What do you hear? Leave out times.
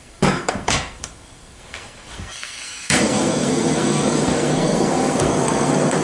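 Metal cookware clinking and clattering as an aluminium camping pot and stove are handled.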